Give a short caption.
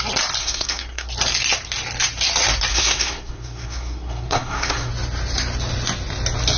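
Crinkling and tearing of plastic shrink wrap being peeled off a plastic toy capsule, a dense run of crackles for most of the first two-thirds. After a short lull come sparser clicks of plastic being handled.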